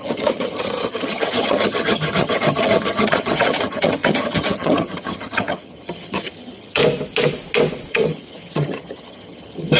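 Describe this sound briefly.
Wood being scraped and knocked by hand.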